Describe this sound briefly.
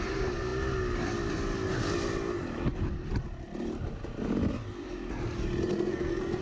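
Yamaha YZ250X two-stroke dirt bike engine running hard under throttle, heard close up from the rider's seat.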